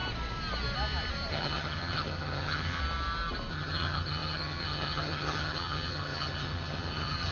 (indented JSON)
{
  "title": "Passanten, Schritte, chinesische Musik - Passanten, Schritte, chinesische Geige",
  "description": "älterer chinese spielt auf der 2-saitigen chinesischen geige. leise, aber der klang setzt sich durch gegen strassenlärm und weihnachtsrummel. der mann wärmt sich nach einer minute die finger. sagt: china. und: kalt. 2 euro für die vorstellung.",
  "latitude": "52.52",
  "longitude": "13.39",
  "altitude": "29",
  "timezone": "GMT+1"
}